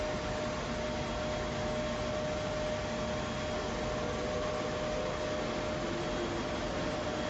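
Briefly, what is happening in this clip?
OPS Ingersoll Gantry Eagle 500 die-sinking EDM machine running: a steady mechanical whir and hiss with a steady high whine over it, while its axes move.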